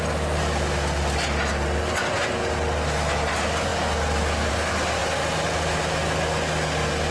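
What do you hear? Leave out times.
Bobcat T300 compact track loader's diesel engine running steadily as the machine works its pallet forks into a pile of logs.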